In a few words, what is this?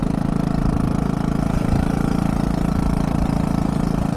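engine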